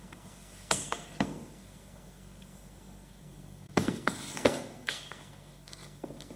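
A briefcase is set down on a table with a heavy thud about three and a half seconds in, followed by several knocks and clicks as it is handled. There are two sharp knocks earlier, about half a second in, over a steady low hum.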